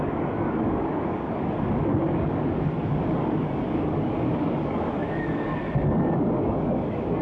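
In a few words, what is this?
thunder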